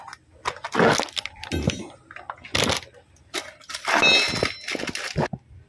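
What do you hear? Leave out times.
A plastic parts bag crinkling in several short bursts.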